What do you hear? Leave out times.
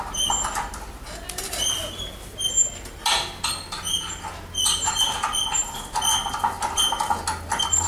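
Metal hand tools clicking and knocking against an engine as a socket wrench works the bolts around the engine mount, with a few sharper knocks. Short high-pitched chirps repeat on and off throughout.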